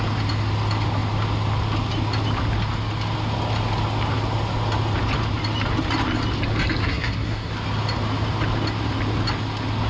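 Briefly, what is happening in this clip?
White 4-270 four-wheel-drive tractor's diesel engine running steadily under load, pulling a strip-till toolbar through the field.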